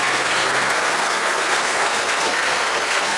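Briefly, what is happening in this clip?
A hall full of children applauding: steady, dense clapping that keeps up at an even level throughout.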